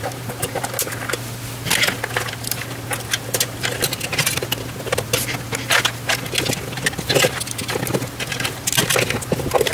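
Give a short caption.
Irregular small clicks, taps and rustles of wires, plastic relays and a screwdriver being handled while relay sockets are wired.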